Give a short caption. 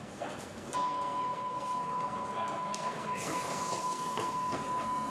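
Hamburg U-Bahn door-closing warning signal.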